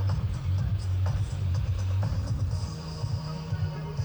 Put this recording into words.
british motorcycle grand prix 2022 ... moto three free practice three ... bridge on wellington straight ... dpa 4060s clipped to bag to zoom h5 ... plus disco ...